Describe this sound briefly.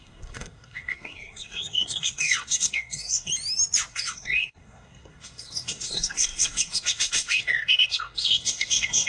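Oriental magpie-robin (kacer) singing loudly in a long, varied run of quick whistles, trills and chattering notes.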